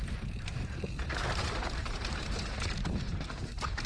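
Mountain bike riding down a dry dirt and sandstone trail: wind buffeting the microphone with a constant low rumble, tyres crunching over dirt and rock, and scattered quick clicks and rattles from the bike on the rough ground.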